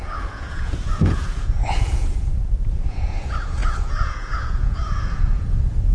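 Crows cawing, a run of harsh repeated calls at the start and another about halfway through, over a steady low rumble. A single sharp thump about a second in is the loudest sound.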